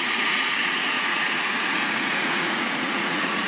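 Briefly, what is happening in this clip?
Dassault Falcon 7X business jet's three Pratt & Whitney Canada PW307A turbofans running on the runway: steady jet noise with a high turbine whine.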